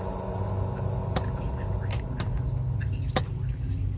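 Side cutters snipping component leads at a circuit board: four sharp, separate clicks at uneven spacing, over a steady low hum.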